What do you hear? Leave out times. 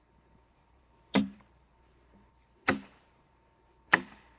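Repeated axe blows biting into an oak log as a railroad tie is hewn by hand.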